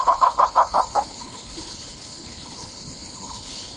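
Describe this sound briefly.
Grey peacock-pheasant calling.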